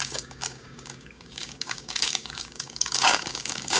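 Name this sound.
card pack wrapper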